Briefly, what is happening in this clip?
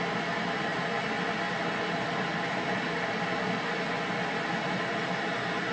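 Handheld propane torch burning with a steady, unbroken hiss of the flame.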